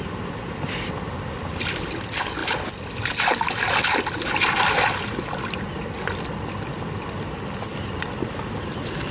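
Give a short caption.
Shallow river water splashing and sloshing as a person wades and works in it at the edge.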